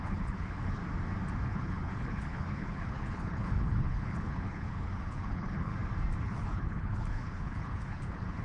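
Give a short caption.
Steady road and engine noise heard from inside a moving car's cabin: a low, even rumble of the engine and the tyres on the road.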